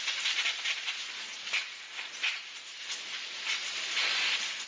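A long, uneven hissing spray blast, surging a few times, blowing out a chainsaw carburetor's parts during cleaning; it cuts off about four and a half seconds in.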